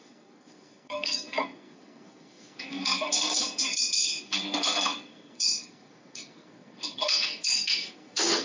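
Metal clinks and scrapes of a wrench working a threaded steel pipe nipple and tee on top of a sprinkler retard chamber as it is tightened, in several bursts with slight ringing. A louder metal clank comes near the end.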